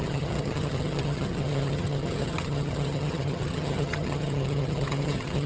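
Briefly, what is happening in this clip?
Semi-truck diesel engine and road noise heard inside the cab while cruising at highway speed, a steady low drone.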